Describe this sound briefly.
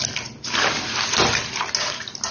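Wet, irregular squishing of salted raw chicken pieces being squeezed and rubbed by a rubber-gloved hand in an aluminium bowl, with light knocks against the bowl; the salt draws the blood out of the meat before rinsing. A low steady hum runs underneath.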